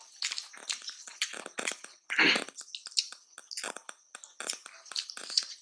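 Close-miked eating sounds: fingers mixing rice with mooli bhujiya on a plate, and chewing. A run of short clicks, several a second, with one longer, louder burst about two and a half seconds in.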